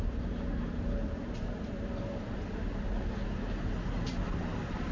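City street traffic: a steady low rumble of passing vehicles, with two faint sharp ticks.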